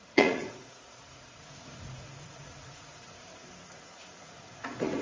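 Spiced masala sizzling steadily in oil in a steel kadai, with one sharp metal clank about half a second in. Near the end comes louder scraping and clatter as cubes of peeled banda root slide off a steel plate into the pan.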